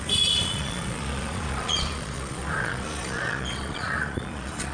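A crow cawing three times in quick succession, a little past the middle. About half a second in there is a brief high-pitched squeak, and there are a few light clicks.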